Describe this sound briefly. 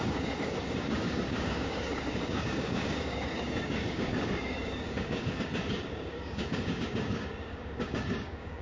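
Amtrak Northeast Regional passenger train passing close by behind a GE Genesis diesel locomotive.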